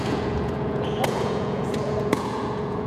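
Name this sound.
pickleball paddle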